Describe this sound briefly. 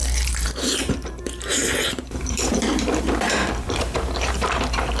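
A person biting into and chewing a soup-soaked dumpling, with irregular small clicks and smacks of the mouth.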